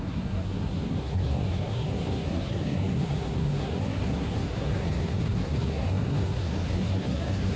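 Steady rushing noise with a low hum beneath it, unchanging throughout.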